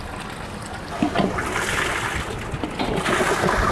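Water rushing and gurgling through the PVC plumbing of a bead filter system as a valve is opened for a pump-assisted backwash, the bead filter starting to drain; the rush builds steadily louder over the few seconds.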